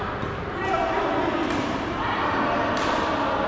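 Badminton rackets striking shuttlecocks: three sharp hits, the loudest about two and a half seconds in, over constant background chatter of players in a large gym.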